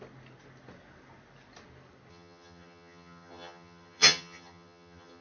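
Fingers scraping food off a ceramic plate with a few faint light clicks, then one sharp clink of dishware, china or glass knocking together, about four seconds in.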